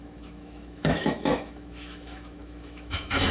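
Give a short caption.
Utensils and dishes clinking while canned dog food is handled: a few light clicks.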